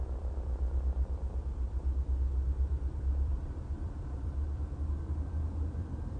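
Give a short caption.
Freight train of autorack cars rolling past at a grade crossing.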